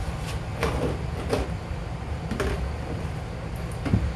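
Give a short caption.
Frying pans and kitchenware being handled, giving a few scattered light knocks and clatters over a low steady rumble.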